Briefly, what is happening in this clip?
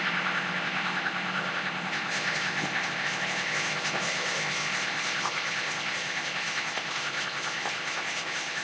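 Saturn microwave oven running on high power with its outer casing off: a steady electrical hum.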